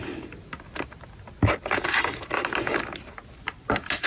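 Paper bag faintly rustling as it is handled, then a quick run of sharp clicks near the end as a Crop-a-Dile hand punch is squeezed through the paper to punch a hole.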